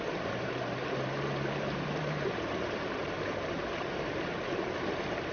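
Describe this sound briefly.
Shallow river rapids rushing and splashing over rocks and boulders: a steady, unbroken water sound with no pauses.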